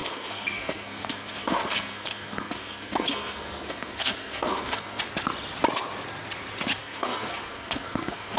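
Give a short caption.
Tennis rally on a hard court.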